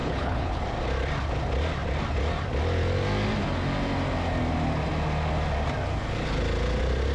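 Hero Xpulse 200 4V's single-cylinder engine running as the motorcycle is ridden over rough grassland, its revs rising and falling, heard from close by the rear wheel.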